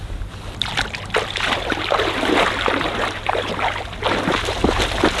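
Shallow water splashing and sloshing in quick, irregular splashes, starting about a second in, as someone wades in to put the boat back in the water.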